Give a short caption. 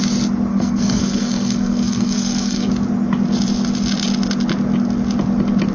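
Flux sizzling and faintly crackling as a soldering iron melts solder into a small butt-splice connector, over a steady low hum.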